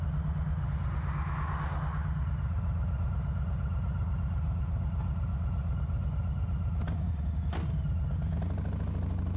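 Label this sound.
motorcycle engine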